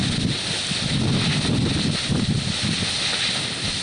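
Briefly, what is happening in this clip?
Spattering natrocarbonatite lava at an erupting vent: irregular low rumbles and sloshing surges, over a steady faint hiss.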